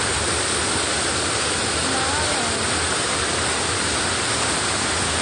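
A mountain waterfall pouring and splashing over large rocks, heard up close: a loud, steady rush of white water.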